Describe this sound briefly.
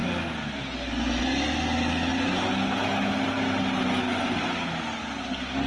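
Caterpillar D6R XL bulldozer's diesel engine running hard.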